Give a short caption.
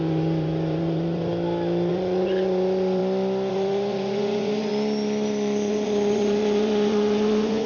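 Pro stock diesel pulling truck, a Ford pickup, running flat out under load on the sled. The engine note climbs steadily with a high whistle above it.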